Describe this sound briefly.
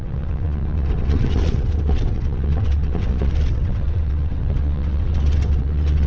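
Mercedes-Benz truck's diesel engine droning steadily, heard from inside the cab while driving, with scattered brief knocks and rattles over the cracked road surface.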